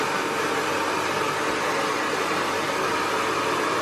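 Handheld hair dryer running steadily, blowing on a wet plush toy's fur: a loud, even rush of air.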